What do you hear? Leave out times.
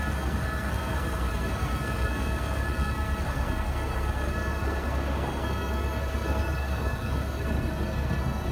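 Helicopter in flight, its engine and rotor running steadily: a loud, unchanging deep drone with a constant high whine above it.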